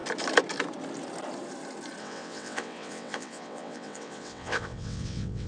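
Liquid sloshing and splashing in a plastic bucket as a foam air filter is squeezed and worked in mineral turpentine to wash the oil and dirt out of it, with small splashy clicks. A low steady hum comes in about four and a half seconds in.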